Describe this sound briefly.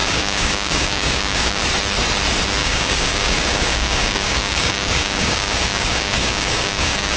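Steady hiss of background recording noise. No distinct clicks from the pliers or rings stand out above it.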